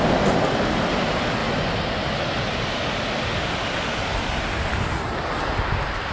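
Steady rush of whitewater rapids on the Roaring Meg river, mixed with wind buffeting the microphone.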